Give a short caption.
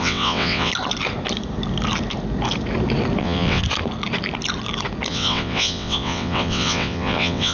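Close-miked eating: wet chewing with many sharp, crisp crunches as a celery stick and fries dipped in cheese sauce are bitten and chewed.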